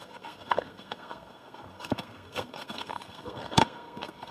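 Cardboard box of a new cabin air filter being handled and opened by hand: scattered rustles, scrapes and light taps, with one sharper knock near the end.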